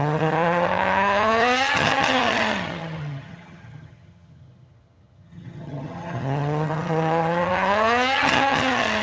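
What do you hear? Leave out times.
BMW M6 E63's 5.0-litre S85 V10 revved hard while parked, through an iPE Innotech valved performance exhaust.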